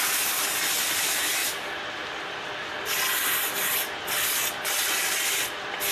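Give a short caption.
Wood lathe running, with a tool working against the spinning wood: a loud rasping hiss over a steady motor hum. The hiss breaks off many times for a moment and comes back, while the hum goes on.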